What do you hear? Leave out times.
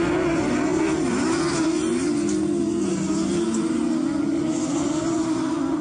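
Several autograss special racing buggies lapping a dirt oval, their engines revving hard. The overlapping engine notes rise and fall in pitch without a break as the cars accelerate, lift and pass.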